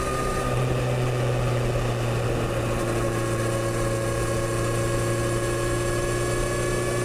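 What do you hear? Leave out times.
Kawasaki Z900RS's inline-four on its stock full exhaust system, running steadily under way on the road. The engine note drifts slowly in pitch.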